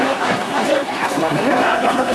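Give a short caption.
Crowd of protesters and police shouting and talking over one another in a tight scuffle: a dense, unbroken babble of many overlapping voices.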